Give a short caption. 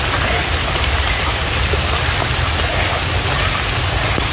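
Steady hiss of rain.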